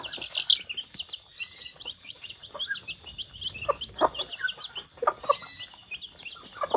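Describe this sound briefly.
A flock of chickens clucking in short, irregular calls while foraging, over a steady high-pitched pulsing trill.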